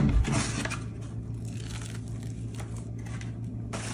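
Crinkling and rustling of a foam meat tray and its packaging as raw chicken breasts are tipped from it into a slow cooker, fading out within about a second. A single light knock comes near the end.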